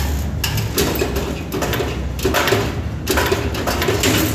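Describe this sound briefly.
Stainless steel spot welder joining strips to the rims of slotted steel basket bowls: irregular clicks and clinks of the electrodes and steel parts, with a low hum in long stretches.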